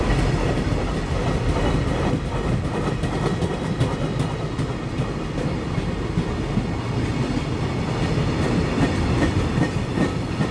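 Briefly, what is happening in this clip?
Long freight train of container flatcars rolling past. The wheels clatter over the rail joints in a continuous, loud rumble.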